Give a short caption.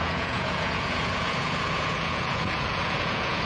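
Diesel engine of a Sperry hi-rail rail-inspection truck running as it rolls slowly past on the track.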